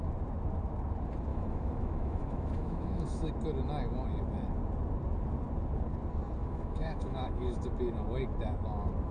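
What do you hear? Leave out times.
Steady road and engine noise inside the cabin of a moving vehicle at highway speed, a constant low rumble with tyre hiss. Faint voice-like sounds come through several times over the noise.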